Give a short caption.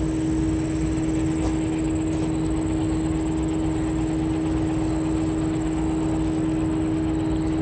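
Steady engine drone: a constant low rumble with an even, unchanging hum over it.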